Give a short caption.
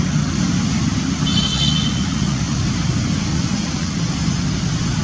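Steady rumble of road traffic.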